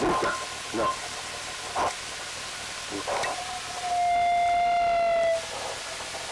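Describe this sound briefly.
Steady hiss and crackle from a wireless collar camera's radio audio link, with scattered short clicks and scrapes.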